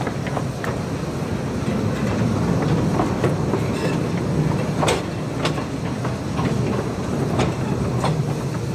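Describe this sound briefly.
Miniature steam locomotive Lady Jane Grey hissing steam as it starts its train.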